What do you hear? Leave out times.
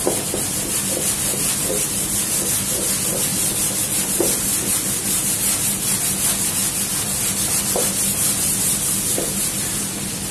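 Cloth duster wiping marker writing off a whiteboard: faint, irregular rubbing strokes over a steady background hiss.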